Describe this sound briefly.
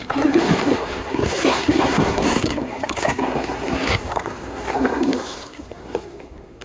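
Stream water splashing and sloshing in irregular bursts while a hooked king salmon is fought on a spinning rod.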